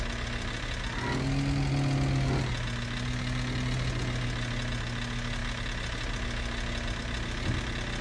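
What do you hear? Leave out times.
A vehicle engine idling.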